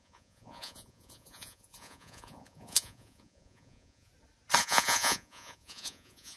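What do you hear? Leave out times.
Short hisses of a silicone grease aerosol can sprayed at the door seal and latch, among scraping and rubbing handling noises on the rubber seal and door.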